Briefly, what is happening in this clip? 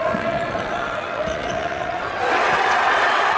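Live game sound on a basketball court: a basketball dribbled on the hardwood floor and sneakers squeaking, under crowd noise from the stands.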